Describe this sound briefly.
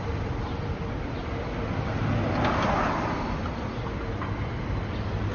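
Road traffic going by.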